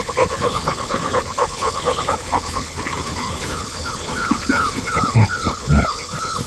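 Dog panting quickly, then a string of short, high whines that each fall in pitch, two or three a second, in the second half.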